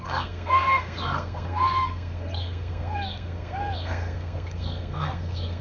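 Birds calling: a series of short calls, each rising and then falling in pitch, about one a second, over a steady low hum.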